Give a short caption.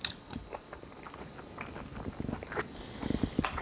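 A person eating sauced fried chicken wings close to the microphone: biting and chewing with loud lip smacking, irregular wet smacks and crunches.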